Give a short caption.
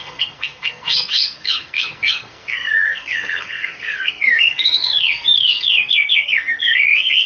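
Chinese hwamei (Garrulax canorus) singing continuously: loud, varied phrases of fast repeated whistled notes, with short pauses between runs.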